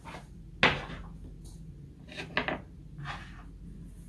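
A few light knocks of small flowerpots being set down on a hard tabletop: one sharp knock about a second in, then two quick smaller taps a little later.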